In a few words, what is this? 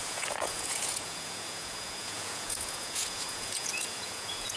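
leaf rustling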